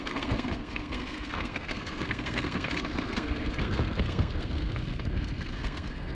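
Mountain bike rolling fast over gravel, tyres crunching and rattling on loose stones, with heavy wind buffeting on the action camera's microphone. The noise starts about a third of half a second in and eases off near the end.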